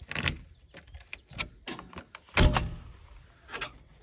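Key working in the lock of a JCB backhoe loader's cab door with a few small clicks, then the door unlatching and swinging open with a loud clack about two and a half seconds in, and another click near the end.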